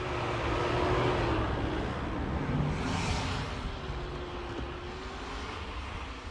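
A 4x4 pickup's engine pulling hard up a snowy track, its pitch wavering with the throttle, with a burst of hiss from the tyres churning snow about two and a half seconds in. The sound grows fainter as the vehicle pulls away.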